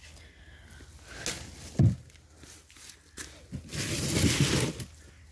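Close handling noises: a click, then a short low thump about one and a half seconds in, then about a second of rustling and scraping, and a few clicks near the end.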